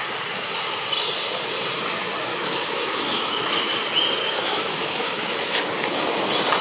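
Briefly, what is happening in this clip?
Steady insect chorus, a constant high-pitched buzz.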